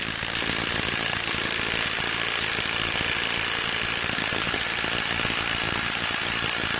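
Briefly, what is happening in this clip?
DeWalt Atomic cordless impact wrench hammering continuously at full output in reverse against a steel bolt in a torque-test fixture, a dense, even rattle of rapid impacts. It starts suddenly.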